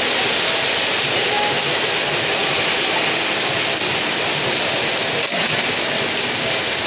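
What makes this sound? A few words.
train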